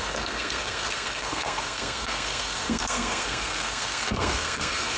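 Lamb pieces frying in a metal pan with ginger and garlic paste, a steady faint sizzle. A spatula stirs the meat, scraping and knocking against the pan a few times, most clearly about three seconds in and again just past four seconds.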